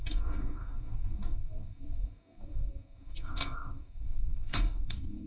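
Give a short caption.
Small tools tapping and clicking on a keyboard's circuit board during soldering: metal tweezers and a soldering iron tip. There are a handful of sharp clicks.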